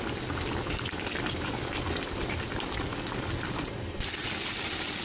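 Chicken roast in a thick milk gravy simmering in a metal pot, bubbling with small scattered pops. A little after four seconds in, the sound cuts to a louder, steady hiss.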